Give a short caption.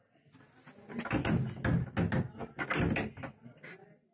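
Wooden cupboard door being handled.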